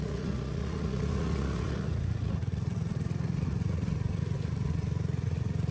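Small motorcycle engine of a three-wheeled motorcycle taxi running as it drives, a rapid steady putter from about two seconds in. Before that, an uneven, lower engine rumble.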